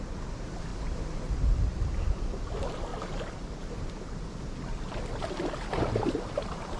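River water splashing and sloshing at the bank, with a couple of louder splashes about two and a half and five and a half seconds in, over wind rumbling on the microphone.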